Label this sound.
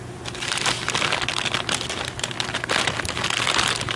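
plastic bag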